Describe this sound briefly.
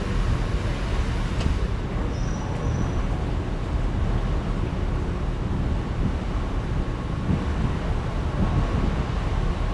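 Steady low rumble and hiss of a ride boat gliding through a greenhouse, with a faint steady hum.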